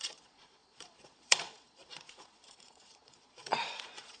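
An adhesive-bonded aftermarket car speaker being pried loose by hand: a few sharp cracks and tearing sounds as the glue gives, the loudest a sharp crack about one and a half seconds in, with a longer, rougher tear near the end.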